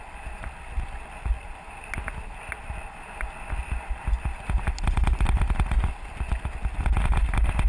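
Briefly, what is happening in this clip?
Mountain bike rolling down a loose-gravel forest road: tyres crunching and the bike rattling over the stones, with a constant low rumble.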